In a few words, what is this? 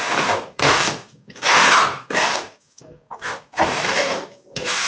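putty knife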